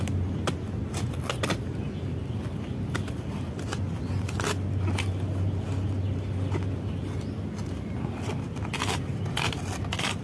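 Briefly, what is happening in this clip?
Raw green mango being cut against an aruvamanai, a traditional curved cutting blade: scattered short, crisp cutting and scraping sounds.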